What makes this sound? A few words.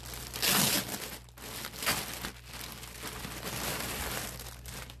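plastic bag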